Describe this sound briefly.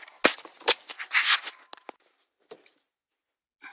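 Handling noise.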